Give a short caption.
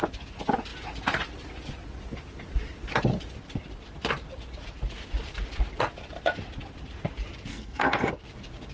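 Small nail-product containers (glitter jars, brush tubes and gel polish bottles) picked up and set down on a wooden tabletop.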